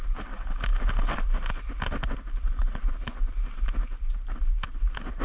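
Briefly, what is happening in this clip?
Footsteps crunching quickly and unevenly through dry leaves and twigs on a forest slope, over a steady low rumble from wind or handling on the body-worn camera.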